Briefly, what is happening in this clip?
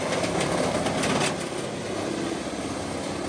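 Peterson 4710B horizontal grinder running under load as its infeed chain carries brush, logs and stumps into the mill. The big diesel engine drones steadily, its pitch shifting as material feeds in, with a few sharp cracks of wood being broken.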